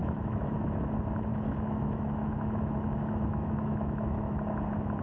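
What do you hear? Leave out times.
Royal Enfield Scram 411's single-cylinder engine running at a steady cruising speed, its exhaust note holding one even pitch throughout.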